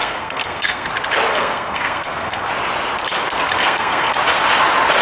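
Light metallic clicks and clinks, a dozen or so scattered through, as a bolt is worked through an old steel exhaust clamp welded to a bearing, over a steady hiss of background noise.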